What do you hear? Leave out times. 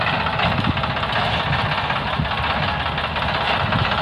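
Farmtrac 45 tractor's diesel engine running steadily as it hauls a loaded trailer over rough field ground.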